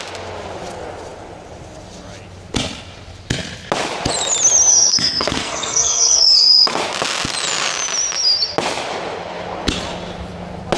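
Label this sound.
fireworks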